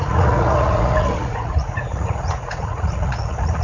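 Boom truck's engine idling with a low, steady rumble, insects trilling steadily in the background. A few light clicks in the second half.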